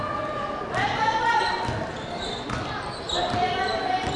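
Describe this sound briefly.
A basketball being dribbled on a hardwood gym floor, with scattered voices of players and spectators in a large gymnasium.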